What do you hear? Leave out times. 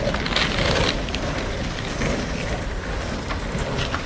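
Steady wind buffeting on the microphone over a low rumble of wheels rolling on asphalt, with a few faint clicks.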